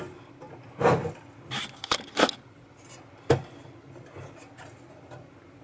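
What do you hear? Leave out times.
Irregular knocks, clicks and light clatter of circuit boards and a metal card cage being handled and set down on a work surface.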